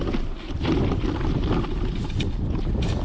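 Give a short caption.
Mountain bikes rolling over a rocky dirt trail: tyres crunching on gravel and rock, with frequent clicks and rattles from the bikes, and wind rumbling on the microphone.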